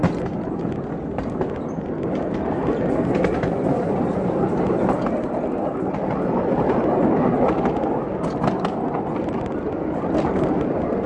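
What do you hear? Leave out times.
Miniature railway train rolling along its track, heard from aboard: a steady rumble of wheels on rail with scattered sharp clicks and clacks.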